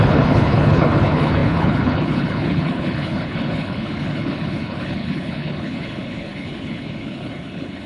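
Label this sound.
train horn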